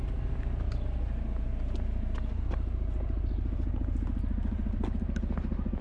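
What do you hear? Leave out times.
A steady, low mechanical drone with a rapid, even pulse.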